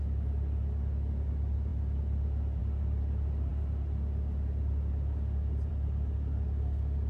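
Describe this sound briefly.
Cessna 172 Skyhawk's piston engine and propeller running steadily while the plane taxis, heard inside the cabin as a loud, even low drone.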